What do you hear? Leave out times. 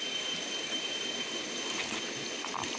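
Shallow stony stream trickling, with a few sharp clicks as stones in the water are disturbed. A faint, steady high-pitched whine runs underneath.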